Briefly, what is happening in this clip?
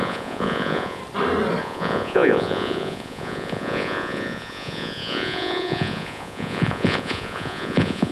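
Indistinct human voices: short wordless cries and exclamations rising and falling in pitch, at a moderate level.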